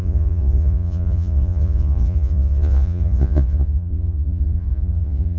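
Wind buffeting the microphone of a camera carried on a moving bicycle: a steady, loud low rumble.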